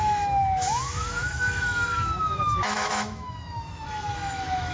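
Emergency-vehicle siren wailing: its pitch falls, winds back up about a second in, then slides slowly down. A short loud blast comes about three seconds in, over a steady low rumble.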